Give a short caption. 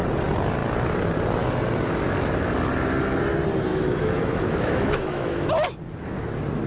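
Pit bike engine running under throttle close to the rider's helmet microphone, with other pit bikes racing nearby.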